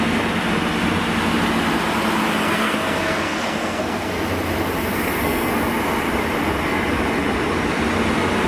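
Transport for Wales diesel multiple unit pulling in alongside the platform, its underfloor diesel engines giving a steady drone over the rumble of the wheels on the rails.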